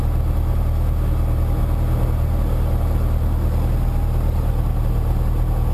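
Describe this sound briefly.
Piston engine and propeller of a Diamond single-engine light aircraft idling, heard from inside the cockpit.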